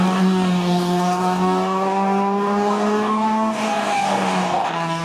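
Single-seater formula race car's engine pulling hard out of a hairpin, its note climbing slowly, then dropping about three and a half seconds in and carrying on at a lower pitch.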